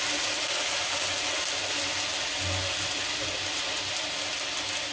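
A little water sizzling in a hot metal kadhai on a gas burner: a steady hiss with faint crackles.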